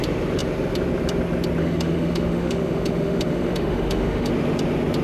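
The R32's engine running steadily, heard inside the cabin as a low hum, with a turn-signal flasher clicking evenly about three times a second.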